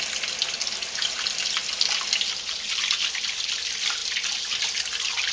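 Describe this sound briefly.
Kitchen faucet running in a steady stream into a stainless steel sink, the water splashing over hands being rubbed together under it.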